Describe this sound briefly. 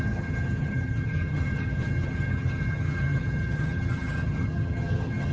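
Double-stack intermodal freight train of loaded well cars rolling past, a steady low rumble of wheels on rail. A steady high-pitched tone sounds over it.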